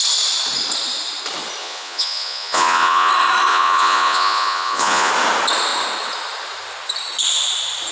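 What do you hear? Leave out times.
Badminton doubles rally in a large hall: sharp racket strikes on the shuttlecock and squeaking shoes on the court, echoing off the walls.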